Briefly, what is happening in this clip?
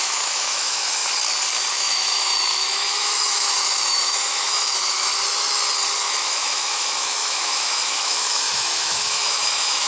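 Black & Decker 16-inch corded electric hedge trimmer running steadily at one even pitch as its blades cut through brush.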